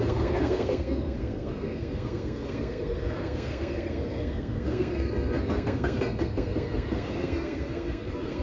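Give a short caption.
Double-stack intermodal freight cars passing at speed close by: a steady, loud rumble of steel wheels on the rails, with clickety-clack over the rail joints.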